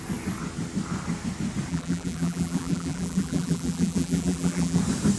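Steam exhaust beats of 0-6-0 pannier tank No. 1501 working a train of coaches toward the listener: a rapid, even chuff that grows steadily louder as it approaches.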